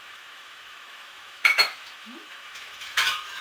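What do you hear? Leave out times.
A few sharp metallic clinks and knocks, the first a quick double strike, each ringing briefly.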